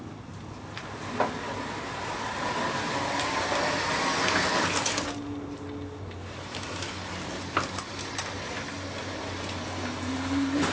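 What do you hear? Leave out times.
Small tracked robot platform driving, its drive motors running with a low hum that shifts in pitch, with scattered clicks and two longer surges of rushing noise.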